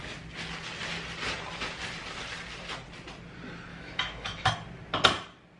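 Gaming chair parts being handled during assembly: black plastic pieces rattle and rustle, then three sharp knocks or clicks come in the last two seconds, the last one the loudest.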